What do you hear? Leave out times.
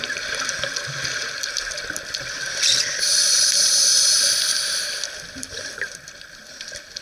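Underwater sound of a scuba diver breathing through a regulator.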